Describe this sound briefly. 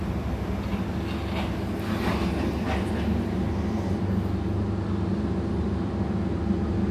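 Electric Mantsinen 95 hydraulic material handler running with a steady hum as it swings its clamshell grab.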